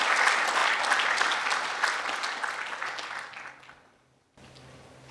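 Audience applauding, the clapping dying away about three and a half seconds in, followed by a faint steady low hum of the hall.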